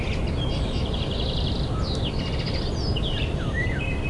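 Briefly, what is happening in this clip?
Several small birds chirping and singing in overlapping calls and trills without pause, over a steady low background rumble of outdoor ambience.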